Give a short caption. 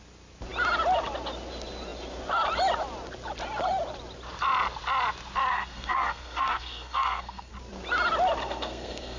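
Birds calling in groups of curving, pitched notes.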